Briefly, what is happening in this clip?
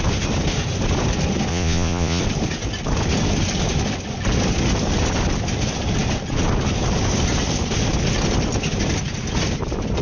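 Wind buffeting the microphone.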